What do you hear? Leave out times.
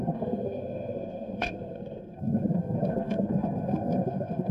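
Underwater sound picked up through a diving camera's housing.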